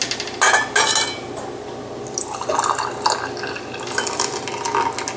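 Metal and glass clinks as a stainless canning funnel is handled on a glass mason jar, the loudest a quick cluster about half a second in, then hot fruit jelly pouring from a saucepan through the funnel into the jar, with light dripping and clatter.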